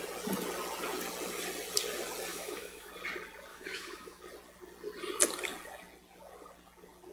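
A rushing, water-like hiss that starts suddenly and slowly fades over about six seconds, with a couple of faint clicks.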